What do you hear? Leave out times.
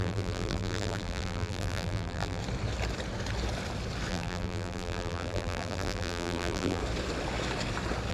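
Steady wind and lapping water with a low hum, over the soft turning of a spinning reel slowly retrieving a lure.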